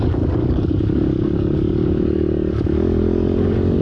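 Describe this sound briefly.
2009 Honda CRF250R single-cylinder four-stroke dirt bike engine running under way on the trail.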